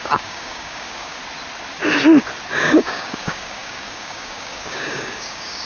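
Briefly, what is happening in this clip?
Steady rush of a shallow burn flowing over stones, with scattered splashes and knocks, some in quick runs, from someone wading through the water.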